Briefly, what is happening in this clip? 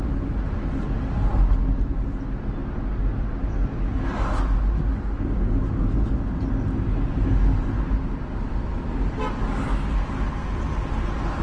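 Steady low road and engine rumble of a car driving in city traffic, heard from the dashcam inside the car, with a few brief car-horn toots from surrounding traffic.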